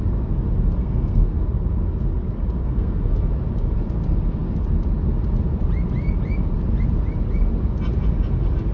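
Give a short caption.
Steady low road and engine rumble of a car driving, heard from inside the car.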